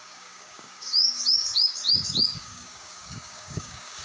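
A small bird chirping a quick run of about six short high notes, each sliding down in pitch, over about a second and a half. A few low thumps come later.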